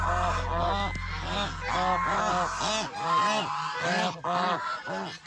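A flock of domestic geese honking, many rapid repeated honks from several birds overlapping. A low steady hum underneath stops about halfway through.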